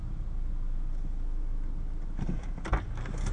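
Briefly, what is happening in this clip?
A car door thuds shut.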